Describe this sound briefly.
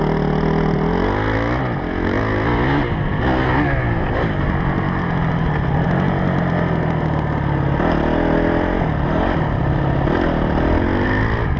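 Honda CRF250X dirt bike's single-cylinder four-stroke engine under way, revving up and dropping back again and again as the rider accelerates and backs off.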